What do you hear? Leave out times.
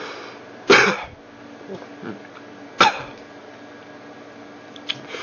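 A person coughing.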